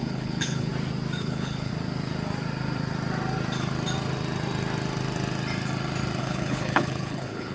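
A steady engine hum that drops slightly in pitch near the end, with a few light clicks over it.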